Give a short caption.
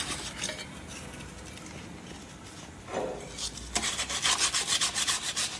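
Sandpaper rubbed by hand over the metal oil-pan sealing surface of a 2010 Ford F-150's 4.6 V8, cleaning it before the new gasket goes on. The strokes are quick and back-and-forth and come in several bouts.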